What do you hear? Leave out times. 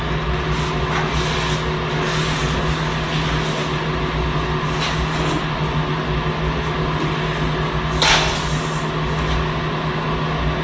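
Luxury vinyl planks being cut on a plank cutter and handled.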